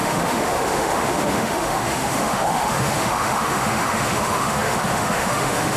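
Miniature railway train running along its track: a steady, unchanging engine-like drone with wheel-on-rail running noise.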